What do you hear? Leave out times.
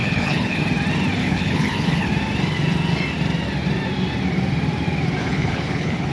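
Small commuter motorcycle engine running at low speed, its pitch rising and falling with the throttle as it turns slowly through a figure-eight.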